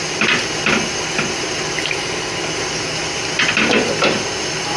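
A spatula stirring sliced bamboo shoots in broth in a wok, the liquid sloshing, with short sharp knocks of the spatula against the pan: a few singly in the first two seconds, then several in quick succession about three and a half seconds in.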